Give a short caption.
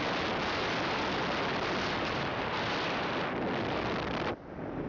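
Wind rushing over the microphone of a moving motorbike, a loud steady rush that drowns out any engine tone.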